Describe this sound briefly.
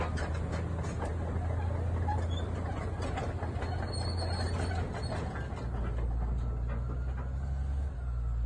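Heavy diesel engine of a Caterpillar D7R crawler bulldozer running at a steady low idle.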